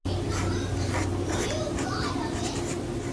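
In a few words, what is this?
pen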